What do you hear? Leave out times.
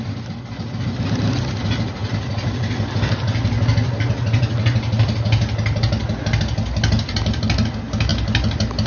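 Harley-Davidson V-twin motorcycle started through baffled exhaust pipes.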